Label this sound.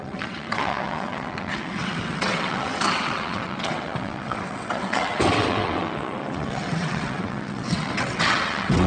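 ice skates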